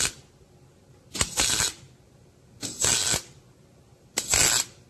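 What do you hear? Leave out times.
Wire-feed welder stitch-welding a steel plate onto a truck frame.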